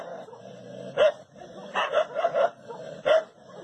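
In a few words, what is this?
dog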